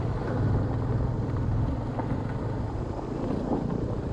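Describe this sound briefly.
Motorcycle engine running as the bike rides along a rough dirt trail.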